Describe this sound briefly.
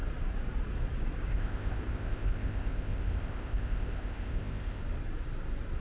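City road traffic, with buses and other vehicles going by as a steady low rumble.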